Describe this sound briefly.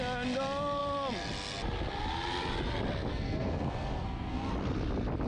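Tandem paramotor's engine and propeller running at a steady low throttle.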